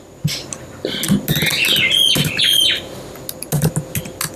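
Computer keyboard keystrokes, scattered clicks with a quick run of taps near the end, as code is typed. In the middle come a few short high chirps like a bird's.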